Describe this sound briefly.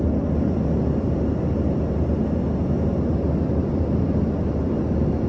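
Steady cabin noise inside an Embraer ERJ-145 regional jet: a constant low rumble and rush from its two rear-mounted Rolls-Royce AE 3007 turbofans, with a deep hum underneath and faint high whines.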